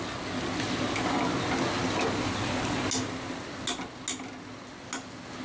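A metal spoon stirring thick chicken-and-onion gravy in a kadai, the spoon clicking sharply against the pan about six times, mostly in the second half, over a faint sizzle of the simmering gravy.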